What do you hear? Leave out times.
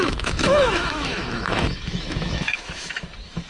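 Outdoor ambience with birds chirping steadily in the background.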